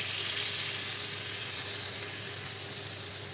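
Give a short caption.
Paniyaram batter sizzling in hot oil as it is poured into the wells of a paniyaram pan.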